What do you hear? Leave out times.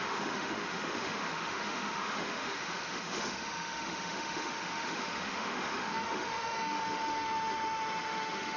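Kintetsu electric train running at speed through a tunnel, heard from inside the front car: a steady loud rush and rumble of wheels on rail.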